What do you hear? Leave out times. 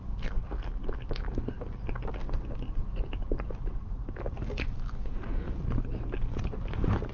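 Close-up eating sounds: wet chewing and lip smacks on a soft matcha cream roll cake, mixed with many short clicks and crackles from the thin plastic tub being handled and a metal fork scraping inside it.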